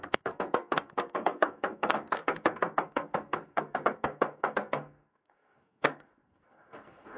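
A rapid string of paintballs striking the plywood walls of a wooden bunker, sharp knocks at about six a second, stopping about five seconds in. One more single knock comes about a second later.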